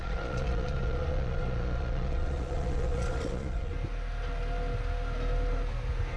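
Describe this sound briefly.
Farm tractor engine running steadily close to the microphone while it tows a mole plough through a grass field.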